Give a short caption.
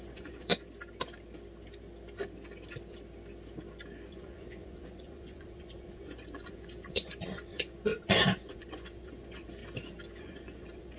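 Close-up chewing and mouth sounds of someone eating cubes of raw salmon, with scattered light clicks of a metal fork on a plate.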